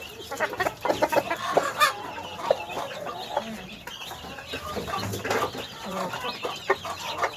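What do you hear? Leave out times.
A flock of domestic hens clucking and calling continuously, many short overlapping calls. A few sharp knocks stand out.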